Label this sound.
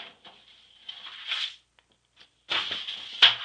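handling noise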